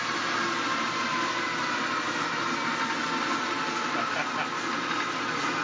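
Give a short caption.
South Bend Heavy 13 metal lathe running under a heavy 0.050-inch turning cut, the spindle drive and tool giving a steady mechanical whine. Its pitch sags slightly as the machine bogs down a little under the load.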